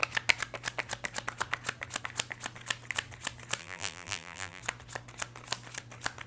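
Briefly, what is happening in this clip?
A tarot deck being shuffled by hand.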